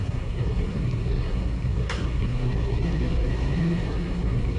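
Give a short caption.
Clicks and light clatter of plastic RC toy tank parts being handled and taken apart: the hull with its road wheels and the track.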